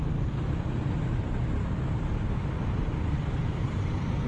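Jeepney diesel engines and other street traffic running close by, a steady low rumble, with a faint high whine that stops near the end.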